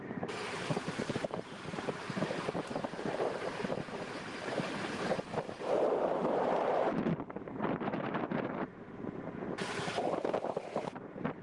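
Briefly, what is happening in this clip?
Wind buffeting the microphone of a cruiser motorcycle on the move, over the bike's engine and road noise, surging and easing unevenly.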